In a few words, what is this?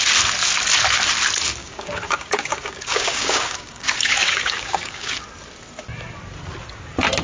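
water pouring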